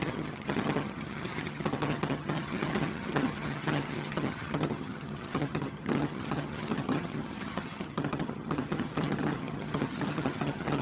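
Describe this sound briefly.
Fireworks display at full barrage.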